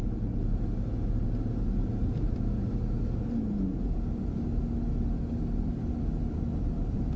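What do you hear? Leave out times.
VW T25 camper's swapped-in TDI turbodiesel engine accelerating hard through the gears, heard from inside the cab.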